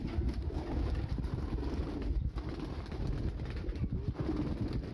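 Domestic pigeons cooing: several soft, wavering coos overlapping over a steady low rumble.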